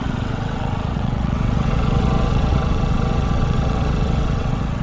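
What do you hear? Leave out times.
Pobeda petrol generator's single-cylinder four-stroke engine (168F/170F type) being pull-started. A few uneven knocks of cranking.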